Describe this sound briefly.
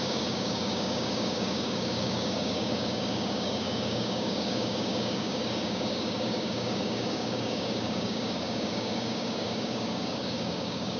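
Cabin drone of a Cirrus SR22's six-cylinder piston engine and propeller in flight, throttled back to about 1,800 rpm and under a third of rated power.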